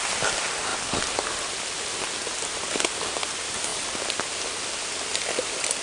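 Steady rain falling through a rubber-tree canopy, with many single drops ticking on leaves and the ground.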